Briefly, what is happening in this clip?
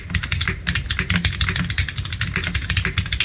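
Fast, continuous typing on a custom tenkeyless mechanical keyboard: lubed Cherry MX Clear tactile switches with 63.5 g Sprit springs, mounted in an aluminium plate, with GMK white-on-black keycaps and Cherry stabilizers.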